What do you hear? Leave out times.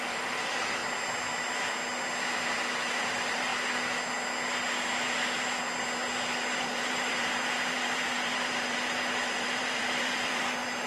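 Heat gun running steadily, blowing hot air to shrink heat-shrink tubing over a soldered ring-terminal wire connection.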